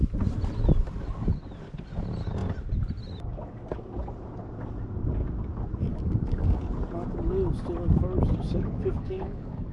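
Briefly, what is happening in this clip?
Wind rumbling on the microphone over a steady low hum on a bass boat's front deck, with occasional thumps.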